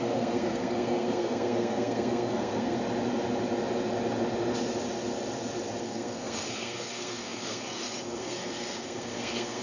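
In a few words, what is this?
airbrush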